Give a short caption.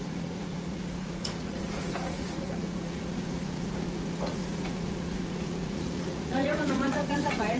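Chilaquiles in red salsa simmering in a hot pan as a ladle stirs and scoops them, over a steady machine hum of kitchen equipment.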